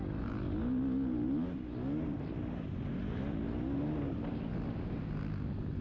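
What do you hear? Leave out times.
Motocross bike engine heard from on board, revving up and dropping back over and over as the rider accelerates and shifts round the track.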